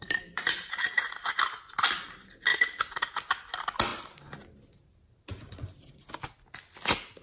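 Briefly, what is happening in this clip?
Hands handling puzzle-shaped plastic slime containers and working sticky slime and soft clay, with scattered clicks and crackling.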